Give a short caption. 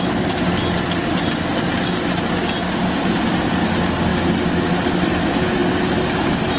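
Kubota DC-93 Extra rice combine harvester running steadily under load as it harvests, its diesel engine and threshing works giving a continuous low hum.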